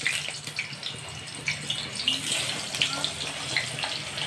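Large pieces of paneer sizzling in hot oil in a kadhai: a steady hiss with many small pops and crackles.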